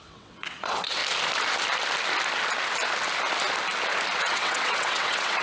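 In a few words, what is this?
applause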